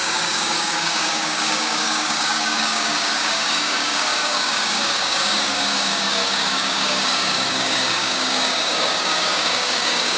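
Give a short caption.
Old combination table saw and spindle moulder running after being switched on: a high whine that slowly sinks in pitch over a steady rushing noise.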